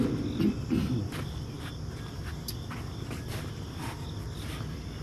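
Cordless drill briefly driving a screw into the sheet-metal grill cabinet, a short loud burst at the start, followed by scattered light clicks and taps on the metal. Insects chirp steadily in the background.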